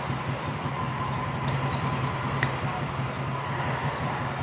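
Steady low hum in the background, with three small sharp clicks: a thin screwdriver ticking against a metal clutch booster piston as a rubber cup seal is levered onto it by hand.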